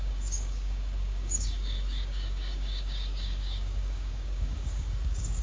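A small songbird singing in the forest: a high falling note that runs into a quick trill of repeated notes, heard about one and a half seconds in and again near the end, with a faint chirp before. A steady low outdoor rumble lies under it.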